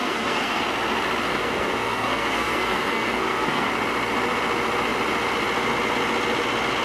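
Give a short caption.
Mahindra Arjun Novo combine harvester's engine and threshing machinery running steadily while its unloading auger pours threshed grain into a tractor trolley.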